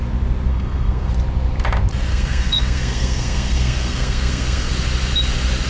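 A steady low hum, then a click about two seconds in, after which a steady hiss of blowing air starts: a hot air rework station heating a small diode to desolder it from the logic board. Two faint short beeps sound during the hiss.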